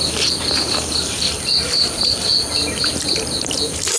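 An insect chirping steadily in short, even pulses, about four a second, with faint wet scraping and ticks of wheat grain being scooped in a stone grinding basin.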